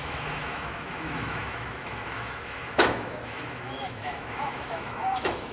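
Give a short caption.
1929 ASEA traction freight elevator, modernised by Stockholms Hiss-service, on a ride.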